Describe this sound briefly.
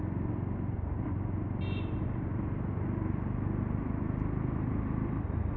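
Motorcycle engine running steadily while riding along the road.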